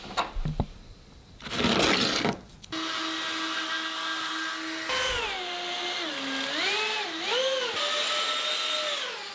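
Electric ducted fans of a small 3D-printed RC hovercraft whining, their pitch dipping and rising with the throttle. A brief loud rush of noise comes about two seconds in, before the steady whine sets in.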